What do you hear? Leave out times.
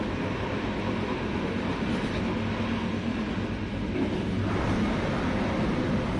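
Passenger train hauled by an E444R electric locomotive running on the rails: a loud, steady rush and rumble of wheels on track with a faint low hum.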